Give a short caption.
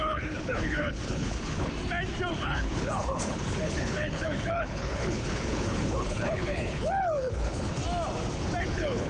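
Wind rushing hard over the microphone of a rider on a fast-spinning Matterhorn fairground ride. Voices shout and whoop over it again and again, in short rising-and-falling cries.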